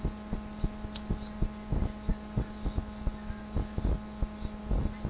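Steady electrical hum with many short, irregular soft thumps and clicks over it.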